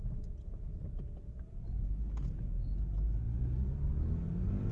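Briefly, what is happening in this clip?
Mazda RX-8's twin-rotor Wankel rotary engine, heard from inside the cabin. It rumbles at low revs.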